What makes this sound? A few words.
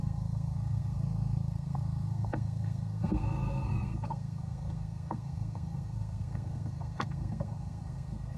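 monkey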